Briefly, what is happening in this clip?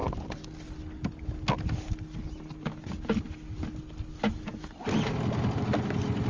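A motorboat engine idling with a few knocks.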